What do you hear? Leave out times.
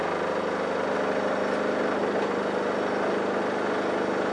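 Wood lathe running steadily with a platter spinning on it, a machine hum of several steady tones.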